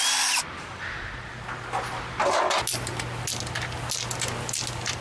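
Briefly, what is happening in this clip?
Engine teardown sounds: a power tool running in several short spells, winding down with a falling whine, amid many metal clinks and knocks as valvetrain parts (rocker arms and lifters) are pulled from an aluminium cylinder head.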